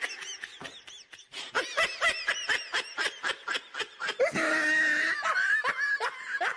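High-pitched laughter in quick, repeated bursts, about four or five a second, with a longer drawn-out squeal of laughter about four and a half seconds in.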